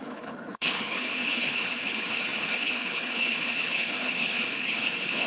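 Mini hot air gun running: a steady hiss of blowing air with a thin fan whine, starting suddenly about half a second in. It is heating the tablet screen to soften its adhesive.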